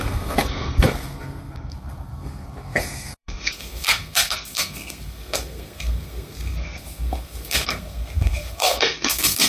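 A cat clawing at textured wallpaper: irregular sharp scratches and rips of paper, several in quick clusters, from about three and a half seconds in. Before that, a few clicks and knocks as a hand works a brass doorknob.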